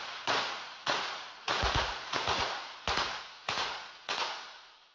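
Rapid-fire .22 pistol shots from more than one shooter in a 25 m rapid-fire pistol series. There are about ten sharp cracks, roughly half a second apart, some in close pairs, and each echoes and fades off the range walls. The shooting stops a little past four seconds in.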